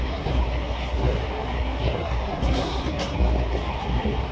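Vande Bharat electric trainset running, heard from inside its driving cab: a steady low rumble of the train in motion with rail noise.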